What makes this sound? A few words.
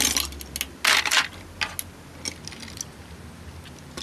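ice cubes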